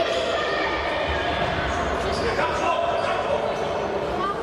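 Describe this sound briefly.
Futsal ball being kicked and bouncing on a hard indoor court, with voices calling out, all echoing in a large sports hall.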